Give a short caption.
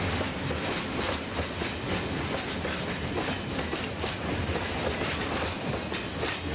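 Freight train of covered hopper wagons rolling past close by. A steady loud rumble of steel wheels on the rails, with frequent clicks as the wheels pass over the rail joints.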